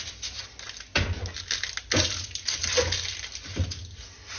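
Plastic bags and paper packaging rustling and crinkling in the hands as small accessories are handled, with a few soft knocks on the table about once a second.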